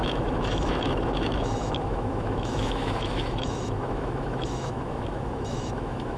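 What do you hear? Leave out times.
Vehicle driving on a dirt road, heard from on board: a steady engine drone with tyre and road rumble.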